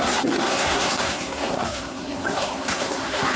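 Pool water splashing and sloshing in a run of irregular short splashes as a dog paddles through it.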